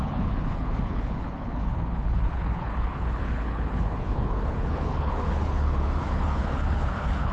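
City street ambience: a steady hum of road traffic with a deep low rumble and no distinct single events.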